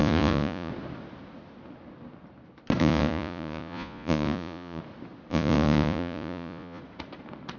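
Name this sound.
fireworks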